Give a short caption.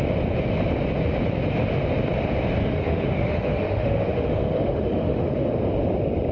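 Onboard sound of a radio-controlled model airplane in flight: a steady, loud rush of wind over the microphone mixed with the running motor and propeller.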